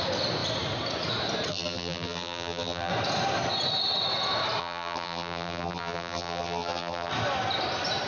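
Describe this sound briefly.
Indoor basketball game in a large, echoing gym: a ball bouncing on the hardwood court, sneakers squeaking in short high chirps, and players and onlookers talking and calling out in an overlapping, unintelligible din.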